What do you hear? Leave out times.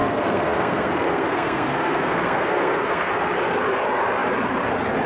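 Airplane engine noise from an aircraft in flight: a loud, steady rushing sound.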